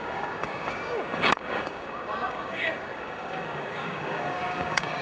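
Two sharp cricket-ball cracks over a low stadium crowd murmur: the bat striking the ball about one and a half seconds in, then the thrown ball hitting the stumps in a direct-hit run-out attempt a few seconds later.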